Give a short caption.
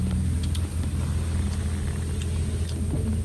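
Steady low engine hum, with scattered light clicks over it.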